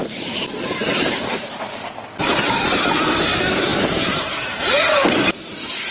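Sur-Ron Light Bee X electric dirt bike ridden along a dirt track: a steady rush of tyre, chain and wind noise, with no engine note. The sound jumps abruptly in level about two and a half and five and a half seconds in, where riding clips are cut together, and a short whine rises and falls twice near the end.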